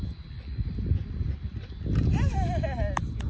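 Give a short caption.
Wind rumbling on the microphone. Over it come a few short, high-pitched wavering calls.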